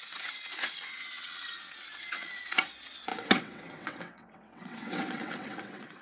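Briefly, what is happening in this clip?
Hard plastic toy tractor and trailer being handled: irregular clicks and knocks of plastic parts against each other and the table.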